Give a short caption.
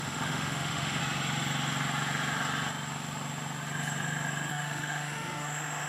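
Road traffic passing: vehicle engines swell up and fade away.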